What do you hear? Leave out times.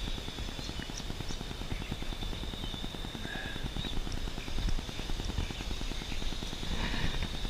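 Outdoor background noise: a steady high-pitched whine over a low rumble, with a few faint ticks.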